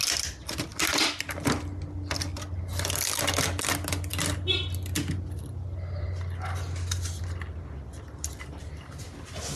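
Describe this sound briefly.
Sharp plastic clicks and crackles from the joints of a 3D-printed articulated bunny as its limbs are worked and flexed by hand, coming in irregular clusters with short pauses between them.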